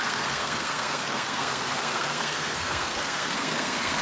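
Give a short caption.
Pump-fed garden pond waterfall: water pouring steadily over boulders and log ledges and splashing down a series of small cascades into a rocky stream. The splashing shifts slightly in tone a few times.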